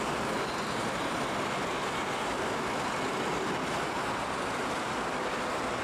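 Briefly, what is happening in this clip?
Jet engines of an Air India Airbus A320-family airliner climbing out after takeoff.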